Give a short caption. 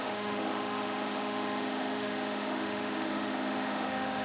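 Arena horn sounding one long steady blast, marking the home team's win, over a cheering crowd.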